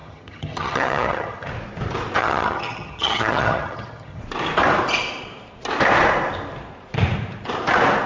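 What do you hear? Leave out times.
Squash rally.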